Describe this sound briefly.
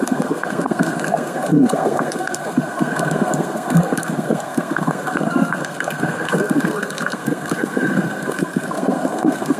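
Small rocks rolling across the sea floor in the current, heard underwater as a faint, irregular crackle of many small clicks.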